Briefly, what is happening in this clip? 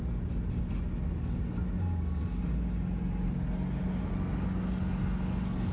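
A car's engine and road noise, heard from inside the cabin while driving: a steady low drone.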